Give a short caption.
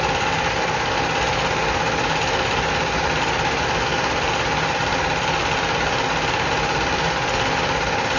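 Film projector running: a steady mechanical whirr with a constant faint whine.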